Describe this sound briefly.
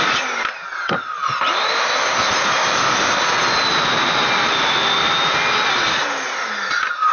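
Hand-held electric circular saw cutting into a thick wooden plank.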